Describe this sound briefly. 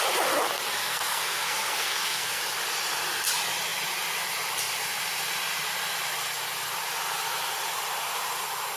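Steady hiss of outdoor ambience.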